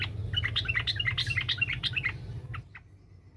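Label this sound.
bulbul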